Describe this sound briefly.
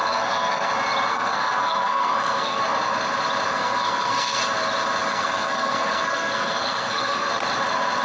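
1/14-scale CAT 330F full-hydraulic RC excavator at work, its hydraulic pump whining steadily with small shifts in pitch as the arm and bucket move.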